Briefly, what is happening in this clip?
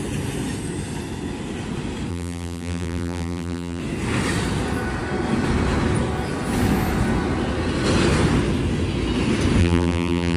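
Double-stack intermodal container train rolling past close by: a steady rumble of steel wheels on the rails, with irregular clacks as the wheels cross rail joints.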